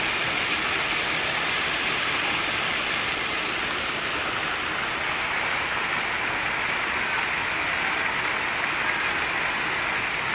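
Muddy flash-flood water running across a street, a steady rushing noise.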